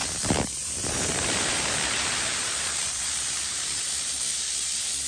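Compressed-air cleaning gun blowing a steady hiss of air and cleaner mist onto a leather car seat, easing briefly about half a second in and again near the end.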